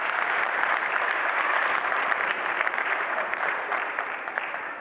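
A church congregation applauding, the clapping dying away near the end.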